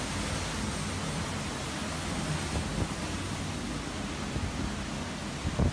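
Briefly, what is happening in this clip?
Hurricane wind and driving rain rushing steadily, with gusts swelling and easing.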